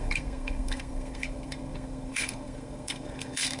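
Plastic and diecast parts of an Omega Megazord toy clicking and clacking as its arms are worked out during transformation: a scatter of small clicks, with two sharper clacks about two and a half and three and a half seconds in.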